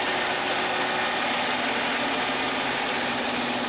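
An engine idling steadily, with a steady hum that grows stronger about halfway through.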